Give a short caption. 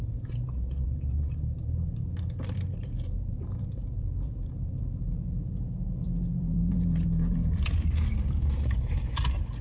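Close-up chewing of a fried fish sandwich.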